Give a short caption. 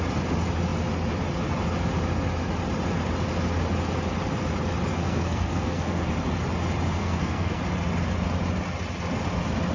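Kubota DC-105X combine harvester's diesel engine running steadily with a low drone.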